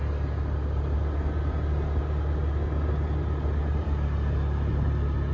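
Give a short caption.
Motor vehicle engine running steadily with a low hum, along with road noise.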